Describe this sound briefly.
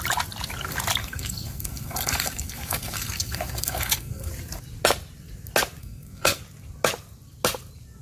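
Water sloshing in a plastic basin as raw pork ribs are rubbed and washed by hand.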